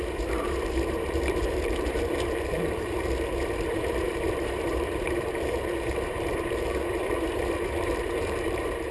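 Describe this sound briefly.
Steady wind rushing over a handlebar-mounted camera on a road bike ridden at speed, with tyre and road rumble underneath.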